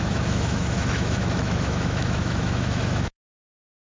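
Hyster forklift's engine idling steadily, a low even hum that cuts off suddenly about three seconds in.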